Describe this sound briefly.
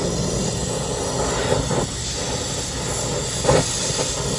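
Oxy-fuel brazing torch flame hissing steadily while it heats a brazed copper refrigerant line on an AC compressor to unbraze it. Four short, louder bursts of hiss break through.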